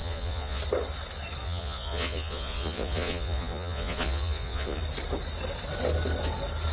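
Crickets trilling steadily at one high pitch. Faint rustles and a few light knocks come from someone moving about on a bed.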